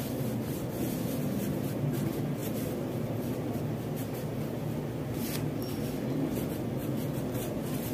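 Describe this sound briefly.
Wax crayon scratching and rubbing on paper in many short, repeated strokes as a picture is coloured in.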